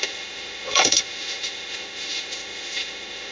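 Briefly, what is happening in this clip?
Small metal and plastic RC car parts clicking and clinking as they are picked up and fitted together by hand.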